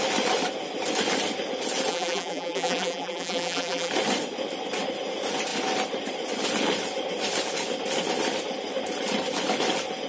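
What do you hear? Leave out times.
Old motor-driven disc corn sheller running with a steady hum while ears of corn are pressed against its spinning disc. Kernels are stripped off and clatter and rattle in dense stretches that come and go as each cob is fed.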